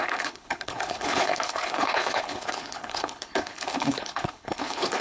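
Clear plastic figurine packaging crinkling as it is handled, with irregular small crackles and clicks.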